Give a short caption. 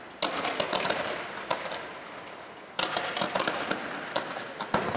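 Fireworks display.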